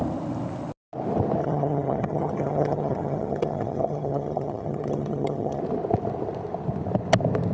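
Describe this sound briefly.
Torrential rain pouring down and splashing on wet pavement, with water sheeting off a canopy edge and many scattered drip and splat ticks.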